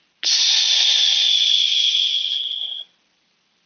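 A woman's long exhale pushed out through the teeth as a 'shh', emptying the lungs in a breathing exercise. It starts about half a second in, slowly fades and stops about three seconds in.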